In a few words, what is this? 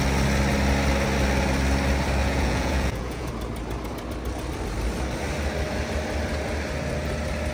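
tractor engine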